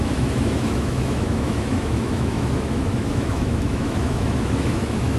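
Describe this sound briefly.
River motor ship under way: a steady low engine drone mixed with the rush of water along the hull.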